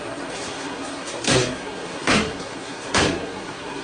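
Three loud, sharp thuds, a little under a second apart, each with a short ringing tail.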